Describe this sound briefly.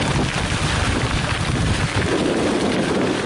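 Wind buffeting the microphone of a camera on a moving mountain bike, over a steady crunch of knobby tyres rolling on a loose gravel road.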